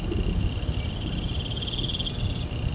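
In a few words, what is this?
cricket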